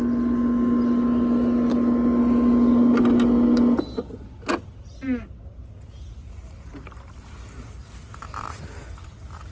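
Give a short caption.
Intex sand filter pump running with a steady hum that grows louder.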